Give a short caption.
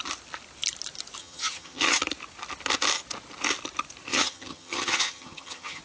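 Close-miked chewing and crunching of food, an irregular run of crisp crunches and wet mouth sounds.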